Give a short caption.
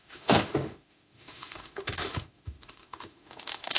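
Plastic wrapper of a Bowman baseball card pack being handled and torn open.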